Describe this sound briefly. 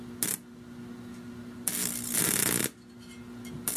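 High-voltage arcs from a microwave oven transformer, crackling and buzzing in several separate bursts.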